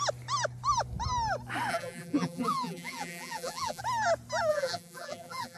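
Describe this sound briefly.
Four-week-old Labrador retriever puppies whining and yipping.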